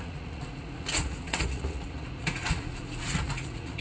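Topps Triple Threads trading cards being handled and sorted by hand: a few soft, irregular clicks and rustles as the cards slide against one another.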